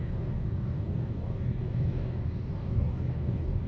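Steady low rumble of a car's engine and tyres, heard from inside the cabin as the car climbs a mountain road.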